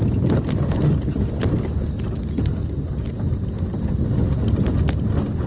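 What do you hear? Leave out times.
A car driving over a rough, stony dirt track, heard from inside the cabin: a steady low rumble with frequent clicks and knocks from gravel and stones under the tyres.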